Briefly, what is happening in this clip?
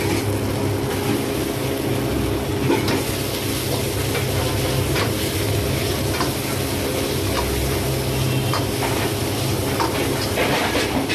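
A metal ladle stirs and scrapes through food frying and sizzling in a steel wok over a burner, with a steady low hum underneath. Occasional clanks and scrapes of the ladle stand out. Late on the hiss grows suddenly louder and higher as liquid goes into the hot wok.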